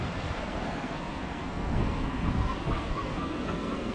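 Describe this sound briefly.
Surf washing onto a sandy beach, with wind noise on the microphone.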